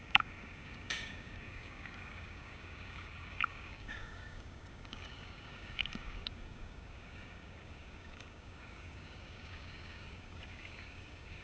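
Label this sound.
water splashing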